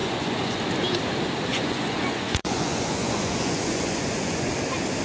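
Steady wind on the microphone mixed with surf washing onto a shingle beach. The sound cuts out for an instant about halfway through.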